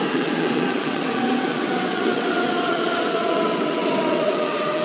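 Busan Metro Line 2 subway train heard from inside the car as it slows into a station: a steady running rumble with a whine that slowly falls in pitch from the electric traction motors under braking.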